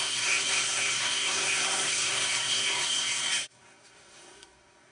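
Handheld flex-shaft rotary tool running at a steady pitch as it cuts into a statue's spear, stopping abruptly about three seconds in.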